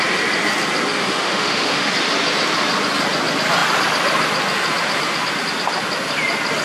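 Steady outdoor background noise with a fast, even, high-pitched pulsing throughout and a single short tick about five and a half seconds in.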